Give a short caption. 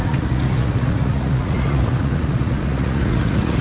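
Motorcycle engine running steadily while riding through dense street traffic.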